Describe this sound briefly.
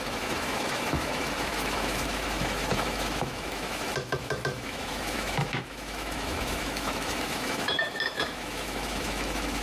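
Chicken and mushrooms simmering in sauce in a large frying pan, a steady sizzle.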